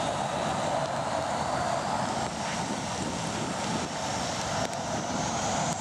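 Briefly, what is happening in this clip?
Boeing 737-800 jet engines (CFM56-7B turbofans) running up to takeoff power as the airliner rolls away down a wet runway.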